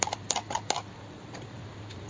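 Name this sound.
cutlery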